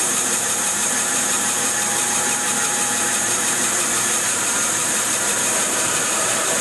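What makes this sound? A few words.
bandsaw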